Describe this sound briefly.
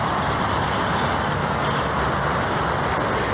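Steady rushing of a river's current, heard from the bank as a constant even noise, with a few faint high chirps over it.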